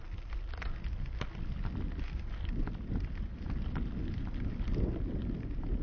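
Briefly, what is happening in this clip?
Wind and handling noise on the microphone of a handheld camera carried by a moving cyclist: a steady low rumble with crackle.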